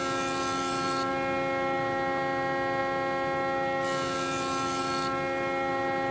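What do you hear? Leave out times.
Cast-iron Shimohira HD2 jointer running at full speed: a steady high whine from its motor and spinning cutterhead, with about eight short hissing bursts spread through.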